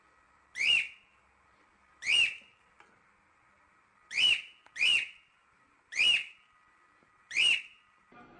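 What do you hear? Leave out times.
Cockatiel calling.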